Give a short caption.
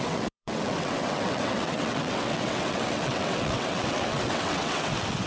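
Surf washing in over shallow sand, a steady rushing that swells and eases as the waves come in and draw back.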